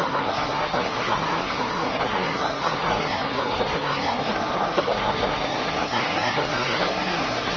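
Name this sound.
water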